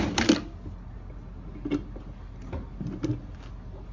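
A short clatter of sharp clicks in the first half second, then a few faint scattered taps, at an industrial sewing machine with a roller foot that has stopped sewing through four layers of heavy vinyl.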